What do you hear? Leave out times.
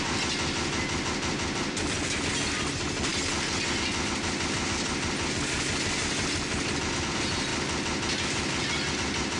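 Continuous automatic gunfire from a compact submachine gun raking through glass office walls, with glass shattering.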